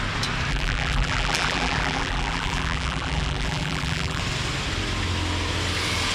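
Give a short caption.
Steady roadside traffic noise.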